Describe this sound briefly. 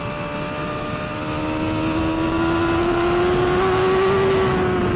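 BMW S1000RR inline-four superbike engine at high revs under hard riding, its note holding high and stepping down in pitch a few times as the rider shifts and rolls the throttle, over loud wind rush on the onboard microphone.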